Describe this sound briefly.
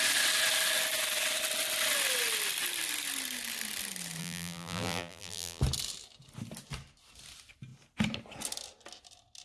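Upright bagless vacuum cleaner running with a steady motor whine.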